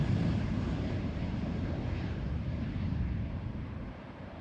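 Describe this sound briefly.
Boeing 737-800's CFM56-7B jet engines at takeoff power, a steady rumble and whine growing louder as the airliner accelerates down the runway.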